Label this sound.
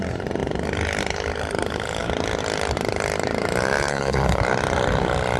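model airplane engine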